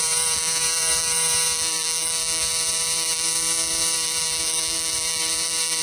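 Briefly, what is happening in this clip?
AE 0.2 c.c. model diesel engine, a tiny two-stroke compression-ignition engine, running steadily at high speed with a high-pitched buzz.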